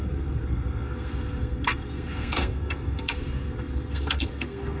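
Cash machine clicking a few times as it finishes the transaction and pushes the card back out of the slot, over a steady low rumble.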